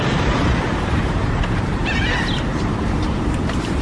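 Steady low outdoor rumble with wind on the microphone. A few faint clicks and knocks come from a folded stroller's frame and wheels as it is pushed into a car trunk.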